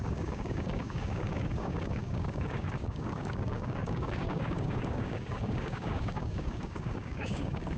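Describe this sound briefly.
Steady wind rush buffeting the phone's microphone from the open window of a moving car, with the car's road noise beneath it.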